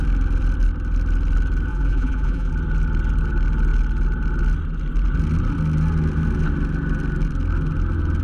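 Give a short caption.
Honda NT700V Deauville's 680 cc V-twin running under way, with steady wind and road noise; the engine note shifts in pitch a couple of times.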